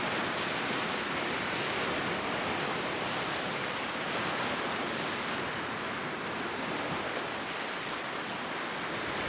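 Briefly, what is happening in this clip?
Lake Superior waves washing and breaking over flat rock ledges at the shoreline: a steady surf wash that rises and falls slowly.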